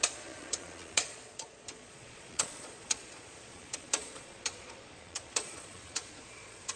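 Sharp, irregularly spaced metallic clicks, roughly two a second, from hand tools being turned on fasteners in an ABB VD4 vacuum circuit breaker's operating mechanism. A low steady hum runs underneath.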